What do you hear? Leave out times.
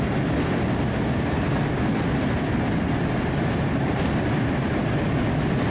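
Chicago 'L' rapid-transit train running at steady speed along the elevated structure, heard from inside the car: a loud, continuous rumble of wheels on rail.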